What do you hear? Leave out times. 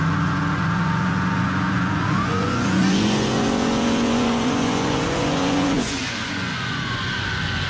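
Twin-turbocharged 6.0 L LS (L76) V8 in a 1969 Camaro on a chassis dyno: running steadily.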